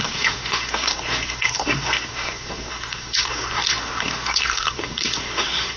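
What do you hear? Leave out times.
Close-up biting and chewing of crispy Nashville hot fried chicken: irregular sharp crunches of the fried breading, with chewing between bites.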